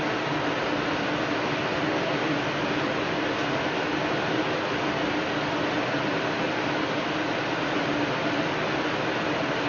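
Steady background hum and hiss of room noise that does not change, with a faint steady low tone underneath.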